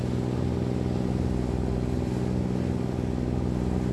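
Fishing boat's engine running steadily while under way, a constant low drone.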